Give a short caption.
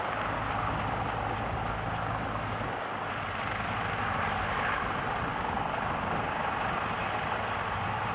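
Sikorsky CH-53E Super Stallion helicopter running steadily at an even level, the rush of its three turboshaft engines and rotor over a steady low hum.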